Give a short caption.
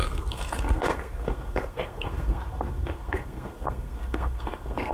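A person biting and chewing a sauced chicken wing drumstick close to the microphone, with irregular mouth clicks and smacks.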